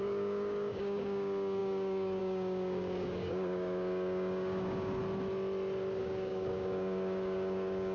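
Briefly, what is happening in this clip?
Sport motorcycle engine running hard and steady at cruising speed, heard from the rider's position.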